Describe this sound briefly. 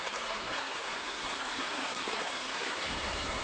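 Water of a shallow rocky creek running and splashing over small cascades, a steady rush.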